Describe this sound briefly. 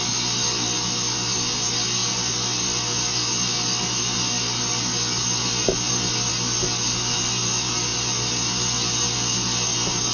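Steady mechanical hum with several constant tones over an even hiss, an amplified recording of noise reaching a house from next door, heard through a small laptop speaker.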